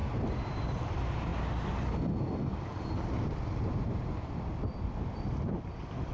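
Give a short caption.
Wind rumbling steadily over the microphone while cycling along a street, with motorbike traffic around.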